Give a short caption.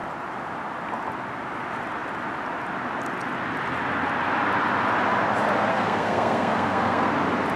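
A road vehicle driving past.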